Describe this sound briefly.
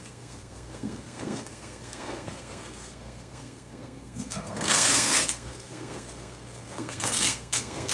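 Straps being pulled and fastened across a patient on a plastic backboard: quiet rustling and handling.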